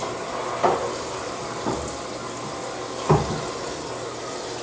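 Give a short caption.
Steady rushing noise with a faint low hum, broken by a few soft knocks.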